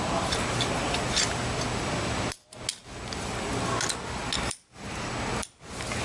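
Light handling of small metal parts, with a few faint metallic clicks and sharper ticks near the middle and near the end, as a stainless-steel drive coupling half is fitted onto the auger shaft against a plastic bushing and its retaining pin is readied.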